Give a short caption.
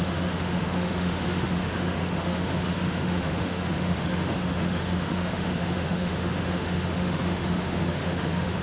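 Rice combine harvester running steadily while cutting: a constant low engine drone with an even machinery noise over it.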